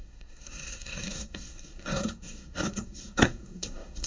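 Scissors cutting through fabric: a run of blade snips and the rasp of the cloth being sheared, with one sharper snap about three and a half seconds in.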